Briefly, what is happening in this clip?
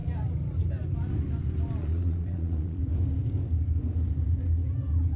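Pure stock race car engine idling steadily as a loud, even low rumble, with voices talking faintly in the background.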